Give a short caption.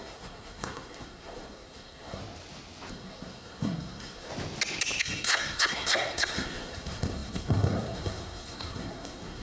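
A loose horse moving about a sand arena.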